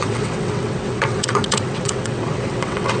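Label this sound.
screwdriver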